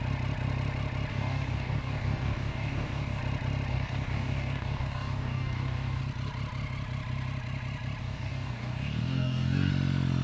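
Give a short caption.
Motorcycle engine running with a steady low-pitched note.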